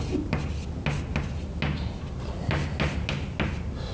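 Chalk writing on a blackboard: a run of irregular sharp taps and short scratches as symbols are written.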